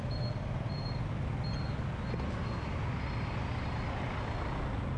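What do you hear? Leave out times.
Street traffic heard from a moving vehicle among motorbikes: a steady low rumble of engines and road noise.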